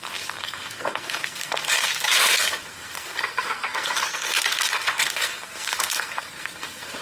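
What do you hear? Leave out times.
Fresh banana leaf torn and stripped from its stalk by hand.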